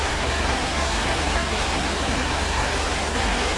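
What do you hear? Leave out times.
Steady loud rushing of river water, with a low rumble underneath.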